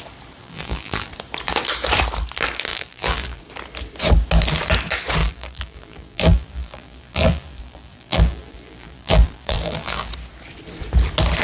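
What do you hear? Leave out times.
Soft, buttery clay slime kneaded, pressed and stretched by hand, giving a dense run of small pops and crackles in irregular clusters.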